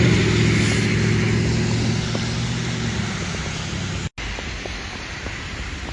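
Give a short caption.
A motor vehicle passing on a nearby street.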